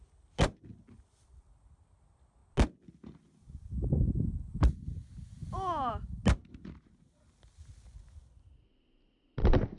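Propane gopher blaster detonating gas in pocket gopher tunnels: four sharp cracks roughly two seconds apart, then a heavier bang about nine seconds in.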